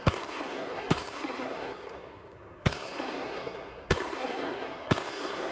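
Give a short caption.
Glock 19 Gen 5 9mm pistol fired slowly at steel targets.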